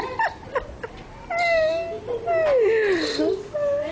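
High-pitched children's voices: a quick run of short squeals and cries, then a held call and a long falling, whining cry near the end.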